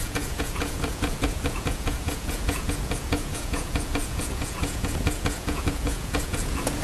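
Flat paintbrush stroking oil paint across a canvas in quick, short strokes, heard as faint scratchy ticks about four a second.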